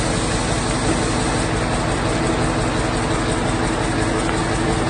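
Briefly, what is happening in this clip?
Scania truck's diesel engine running steadily to power the hydraulics of its truck-mounted knuckle-boom crane as the crane lifts a load.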